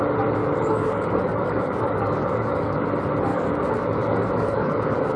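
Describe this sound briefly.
Steady running noise of a standing locomotive, with a faint steady hum under it.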